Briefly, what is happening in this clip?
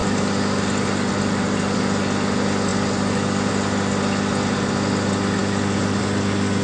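Steady hum of an aquarium pump: a constant low drone with an even hiss above it.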